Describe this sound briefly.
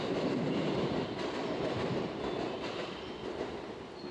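JR West 227 series two-car electric train accelerating past: the traction motors' inverter whine sounds as several tones that climb steadily in pitch, while the wheels click over rail joints faster and faster.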